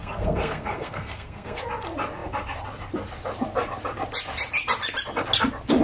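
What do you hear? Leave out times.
Golden retriever mother panting while her three-week-old puppies nurse and scramble around her.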